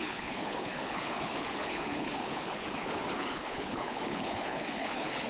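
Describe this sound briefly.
Many people wading and splashing through shallow muddy water as they plunge bamboo fishing baskets into it: a continuous churning splash with sharper splashes now and then.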